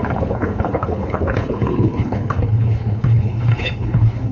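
Kitchen cooking sounds: a pot of spaghetti water steaming on the stove, with scattered clinks and knocks of utensils against pots over a steady low hum.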